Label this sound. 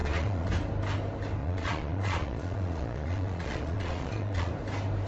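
grooming brush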